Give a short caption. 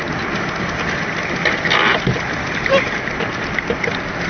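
Crabs and a crab pot being handled on a boat deck: a short scrape.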